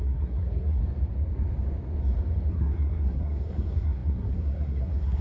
Huangpu District, Shanghai - Line 10 (Shanghai Metro)
from East Nanjing Road Station to Laoxime Station, Binaural recording, Zoom H6+ Soundman OKM II